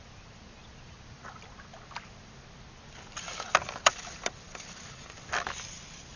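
Climbing perch (betok) being struck and lifted out of shallow swamp water on a pole rod. About three seconds in there is a short flurry of splashing with several sharp clicks, then another brief splash near the end.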